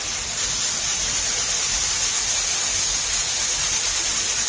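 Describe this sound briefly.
Pressure cooker hissing steam from its weight valve on the lid, growing steadily louder as pressure builds toward a whistle.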